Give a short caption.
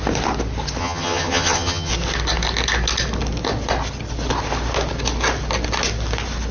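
Irregular clicks and rustling as cable connectors are handled and plugged into the I/O ports of a vest-mounted tactical computer, with the vest's nylon fabric rustling under the hands.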